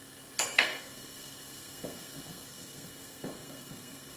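Hot gingelly oil sizzling and foaming in a small aluminium tempering pan over a gas flame, just after asafoetida has gone in with the mustard seeds. A sharp metallic clink on the pan comes about a second in, followed by two softer knocks later.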